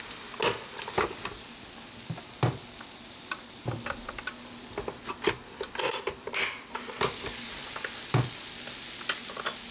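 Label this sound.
waffle maker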